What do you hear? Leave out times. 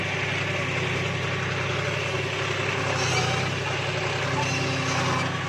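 John Deere tractor's diesel engine running steadily under load while pulling a disc plough through soil.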